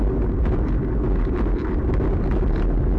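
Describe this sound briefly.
Riding noise heard through a camera mounted on a bicycle.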